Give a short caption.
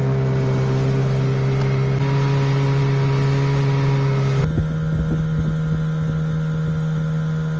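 Gasoline outboard motor running steadily, pushing a small aluminum jon boat under way.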